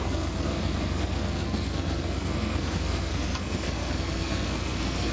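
Lifted Chevrolet Suburban's engine idling steadily, a low rumble.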